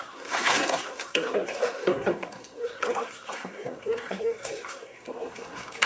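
Water splashing and sloshing in a bathtub as a soaked tortoiseshell cat is scrubbed, with the cat's drawn-out, wavering yowls through most of it.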